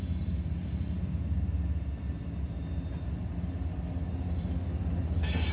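Diesel-electric locomotive (a GE AC4400CW, UP's AC45CCTE) rumbling steadily as it approaches, growing gradually louder. About five seconds in, a sudden burst of high-pitched noise joins in as the lead unit comes alongside.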